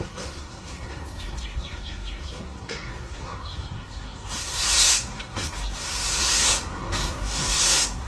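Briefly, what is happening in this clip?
Small birds chirping.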